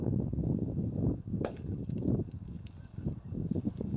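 Wind buffeting the microphone: a loud, uneven low rumble, with a light click about one and a half seconds in.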